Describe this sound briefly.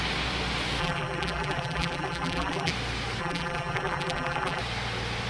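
Electric motor of paint tinting equipment running steadily.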